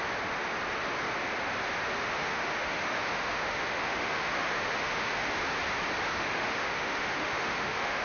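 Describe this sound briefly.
Loud, steady rush of wind and motor noise picked up by a Mobius action camera mounted on a Mini Talon RC plane in flight.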